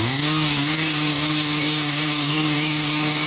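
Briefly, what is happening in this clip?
Small engine of a CY50 walk-behind power tiller running with a high buzz as its rotary tines ridge the soil.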